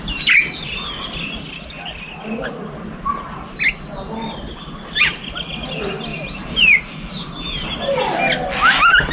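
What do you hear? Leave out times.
Several birds calling.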